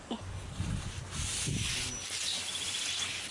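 A paper towel wiping across the flat steel cooktop of a Blackstone gas griddle gives a dry rubbing hiss that starts about a second in and runs on. A dull bump comes near the middle, and a few short bird chirps sound over the rubbing.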